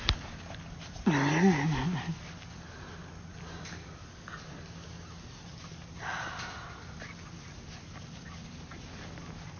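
Steady high chirring of crickets, with a short vocal sound of wavering pitch about one and a half seconds in and a few light scuffles and clicks.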